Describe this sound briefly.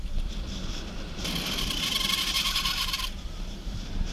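Wind rushing over a helmet-mounted microphone and bicycle tyres rolling on asphalt as a BMX coasts fast down a paved mountain road. A higher whir cuts in and out several times.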